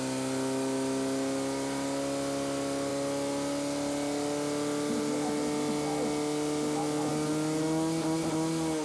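Portable fire-sport pump's petrol engine running flat out at a steady high pitch while it pumps water through the attack hoses. Its pitch falls just before the end as it is throttled back.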